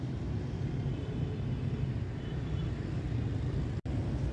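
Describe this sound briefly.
Busy street traffic: a steady low rumble of passing vehicles.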